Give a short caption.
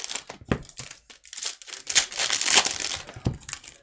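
Plastic wrapper of a Panini Prizm basketball cello pack crinkling and tearing as it is ripped open by hand, with cards sliding out.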